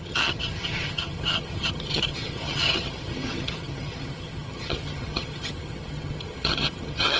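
Handling noise from a handheld camera moving through a small cluttered room: three short hissing rustles, the loudest near the end, and scattered small clicks over a low background hiss.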